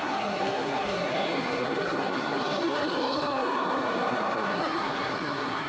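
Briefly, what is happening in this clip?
Sound decoder in a Dapol model Class 21 diesel locomotive playing its engine running under power through the model's small speaker as the locomotive passes.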